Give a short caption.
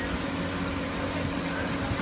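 Motorboat engine running at a steady cruise, a constant low hum.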